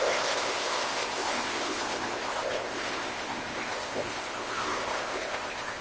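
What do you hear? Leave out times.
Sea surf washing on a rocky shore, a steady hiss of water.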